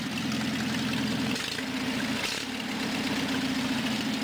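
1980 Dayton GT garden tractor's 20-horsepower engine idling steadily, running with no exhaust fitted.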